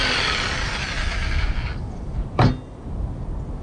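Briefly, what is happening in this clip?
SKIL jigsaw running as it cuts through a pallet-wood board.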